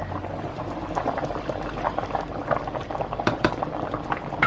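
Pot of pork sinigang soup at a rolling boil, a steady bubbling made of many small pops. A few sharper clicks about three and a half seconds in as a ladle stirs through the pot.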